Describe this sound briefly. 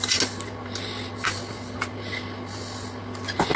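Scattered sharp clicks and knocks of pliers on the painted steel body and axles of an old toy cement mixer truck while the wheel axles are worked loose.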